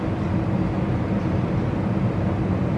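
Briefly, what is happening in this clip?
Steady background machinery hum: a constant low drone under an even rushing noise, like a running ventilation unit, unchanging throughout.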